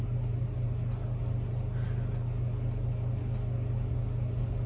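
Steady low hum, with faint light scratching of a felt brush-tip pen on paper as it writes and fills in a shape.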